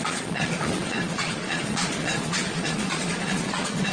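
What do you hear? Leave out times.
Buckwheat flour mill machinery running.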